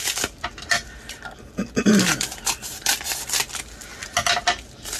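Scissors snipping into a plastic mail package: a few sharp metallic clicks, one loud click about a second in and a quick run of three snips near the end.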